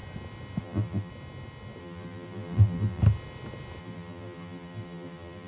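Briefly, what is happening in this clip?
Steady electrical hum with faint high whines, broken by soft low thumps of a MacBook's keys and trackpad being pressed.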